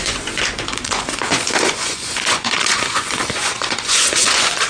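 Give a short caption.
Paper packing material crinkling and rustling as it is unwrapped by hand, in dense bursts with a few sharp clicks.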